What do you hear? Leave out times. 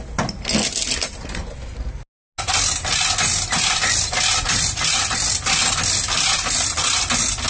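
Rapid metallic clicking of a ratchet as a chain puller hooked to the bent front frame rail is drawn tight.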